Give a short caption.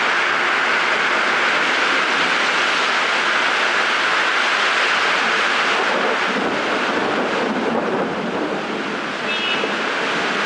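Heavy rain pouring steadily in a rainstorm.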